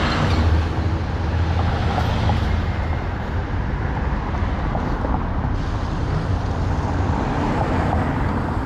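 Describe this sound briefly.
Steady wind rushing over a helmet-mounted microphone on a moving electric ride, with road and city traffic noise beneath it.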